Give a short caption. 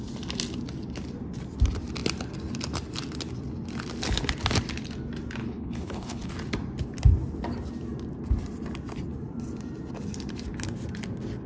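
Cellophane wrapper of a Panini Prizm basketball-card cello pack being torn open and crinkled, with cards handled in between.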